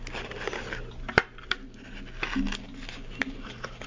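Hands handling a foam airframe, stretching rubber bands over a steel landing-gear wire and wooden skewers: small clicks, taps and rubbing, with one sharp click about one and a half seconds in.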